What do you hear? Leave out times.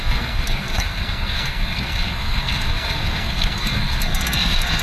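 Wind buffeting the microphone on a moving bicycle: a steady low rumble of rushing air.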